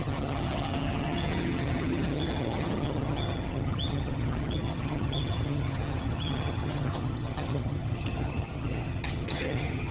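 Steady low rumble of outdoor ambience, with a string of short, high chirps between about one and six seconds in and a few clicks near the end.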